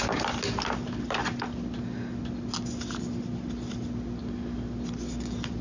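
Paper crafting sounds: a paper tag and small scissors being handled, with a quick run of crisp rustles and snipping clicks in the first second and a half, then only a few faint ticks.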